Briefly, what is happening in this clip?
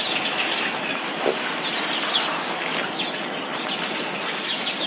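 Many short, scattered bird chirps and calls over a steady background hiss of open-air ambience.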